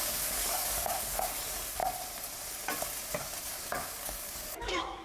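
Food frying with a steady sizzle in a pan on a gas stove, while a wooden spatula stirs it and knocks against the pan about ten times at an uneven pace. The sizzle cuts off suddenly near the end.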